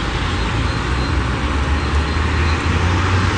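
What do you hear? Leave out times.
Street traffic on a wet road.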